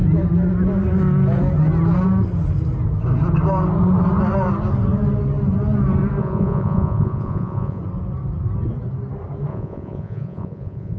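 Autograss racing cars' engines revving and changing pitch as the cars accelerate past on the dirt track. The sound fades over the last few seconds as they move away, with voices over it.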